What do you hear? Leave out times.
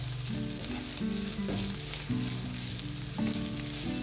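Minced meat and sliced onions sizzling in a frying pan while a wooden spatula stirs them, scraping and tapping against the pan over and over.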